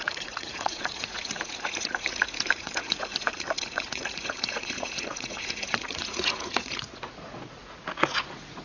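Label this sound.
pouring water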